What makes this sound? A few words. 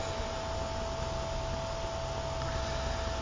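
electrical hum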